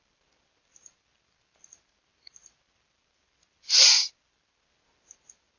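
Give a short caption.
Computer mouse clicking, mostly in quick pairs of clicks, as objects are selected and moved on screen.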